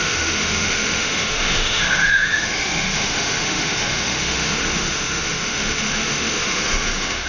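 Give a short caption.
Go-kart engine running hard under racing throttle, heard from the driver's seat, with other karts' engines around it, echoing in an indoor track hall.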